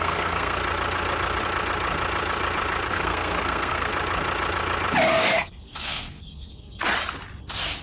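Miniature model tractor running with a steady engine-like rattle that cuts off about five seconds in. A short, loud pitched cry follows, then several short scraping bursts.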